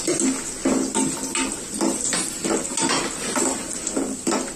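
A steel spoon clinks and scrapes against a stainless-steel kadai as dry fruits are stirred in hot ghee, making about ten irregular sharp knocks.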